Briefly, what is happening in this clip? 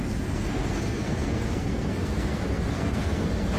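Diesel shunting locomotive passing slowly on the rails.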